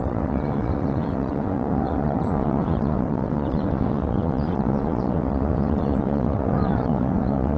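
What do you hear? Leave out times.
Boeing 777-200 jet engines at takeoff power heard from a distance: a steady low rumble as the airliner rolls down the runway, lifts off and climbs away. Faint bird calls sound over it.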